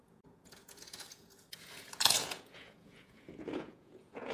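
Close-miked eating sounds: a person chewing mouthfuls of a brisket burrito bowl, in several short bursts about a second apart, the loudest about two seconds in.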